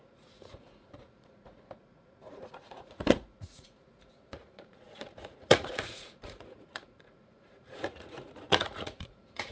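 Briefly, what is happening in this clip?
A Funko Pop box being opened by hand: cardboard and clear plastic packaging rustling, crinkling and sliding, broken by sharp clicks and taps. The packaging noise comes in bursts.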